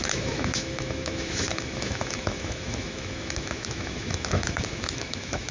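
Wood campfire crackling, with irregular sharp pops from the burning split logs; a few louder pops near the start and again just before the end.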